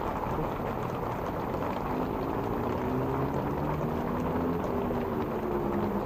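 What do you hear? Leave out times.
Steady hiss of light drizzle falling on lake water and a wet bank.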